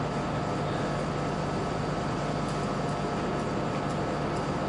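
Steady hum and hiss of room noise, with no speech: even background noise carrying a few faint steady tones.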